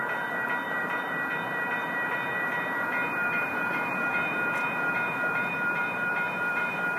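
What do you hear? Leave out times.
Rail crossing warning bells ringing steadily, heard as several unbroken high tones over a constant background of rail and street noise.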